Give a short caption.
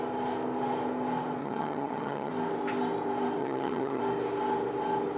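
A steady machine hum made of several held tones, unchanging throughout.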